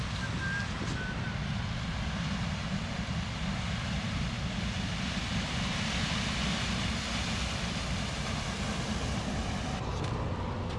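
Combine harvester running as it harvests maize with a 12-row corn header, a steady mechanical noise, with wind rumbling on the microphone.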